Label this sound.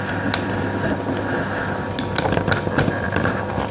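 shifter parts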